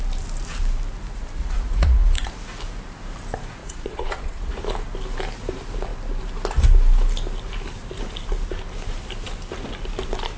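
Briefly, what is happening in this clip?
A person chewing and eating soft pancake close to the microphone, with wet mouth sounds and small clicks throughout.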